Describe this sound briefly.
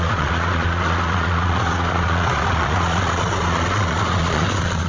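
Twin turbofan engines of a Boeing 767-300 freighter running at taxi power, a steady rumble and hiss with a low hum.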